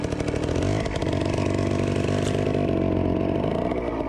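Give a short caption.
Small two-stroke trial motorcycle engine running as the bike is ridden slowly, its pitch rising and falling again and again with the throttle.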